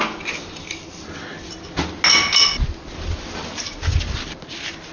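A wooden carpenter's pencil dropped onto a bare concrete floor, landing with two sharp, ringing clacks about two seconds in, among faint scuffs and dull bumps as it is picked up.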